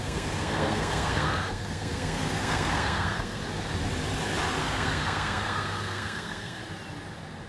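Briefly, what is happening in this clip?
Numatic Nuvac VNR200 tub vacuum cleaner's 620 W motor running at full suction with the hose vent closed, its floor nozzle pushed back and forth over short-pile carpet so that the suction note swells and dips with each stroke.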